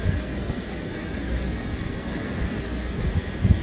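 Steady background hiss with a low hum: room tone in a pause between words, with a soft low knock near the end.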